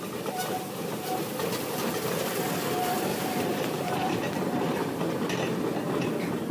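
Small amusement-park ride train rolling past on its narrow-gauge track. Its wheels rumble and click over the rails, growing louder as it comes close, with brief squeaks in between.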